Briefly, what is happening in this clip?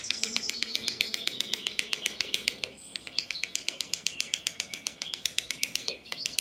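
Small birds chirping and singing.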